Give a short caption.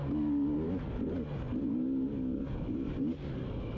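Dirt bike engine revving up and down constantly as the throttle is worked on and off through tight turns, with scattered knocks and clatter from the bike over rough ground.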